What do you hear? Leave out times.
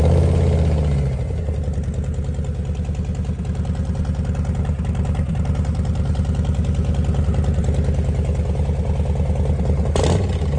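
Harley-Davidson Low Rider ST's Milwaukee-Eight 117 V-twin, its stock exhaust baffles and packing removed, starting cold and running loud at a fast idle.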